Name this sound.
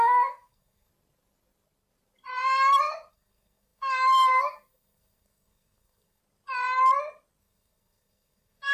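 cat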